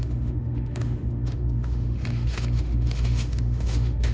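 Paper banknotes rustling and crinkling in short, scattered crisp bursts as they are handled, counted and tucked into a binder's cash pocket, over a steady low hum.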